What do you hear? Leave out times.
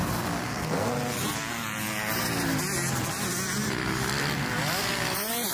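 Motocross dirt bike engines revving hard on the track, pitch climbing and falling repeatedly as the bikes accelerate and shift, with engine notes overlapping at times.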